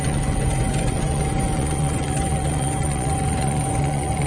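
Helicopter cabin noise: a loud, steady drone of engine and rotor with a thin constant whine above it.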